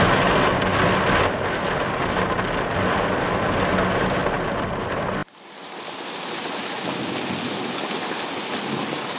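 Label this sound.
rain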